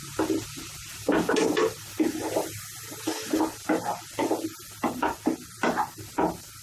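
A spatula scraping and knocking against a frying pan as grated carrot and milk are stirred, in short irregular strokes about twice a second. The loudest strokes come about a second in.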